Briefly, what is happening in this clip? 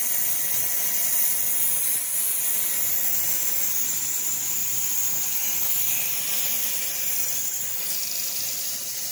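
Mist coolant spraying with a steady hiss while a milling machine's end mill cuts a 3D-printed plastic part, with faint steady tones under the hiss.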